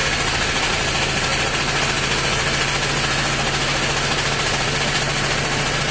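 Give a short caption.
Riverboat engine running steadily under way, an even, loud drone with a strong low hum and a hiss above it.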